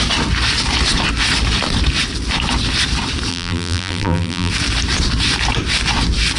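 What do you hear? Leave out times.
Nitrile gloves rustling and scattered small metal clicks as a starter mounting bolt is worked into place by hand.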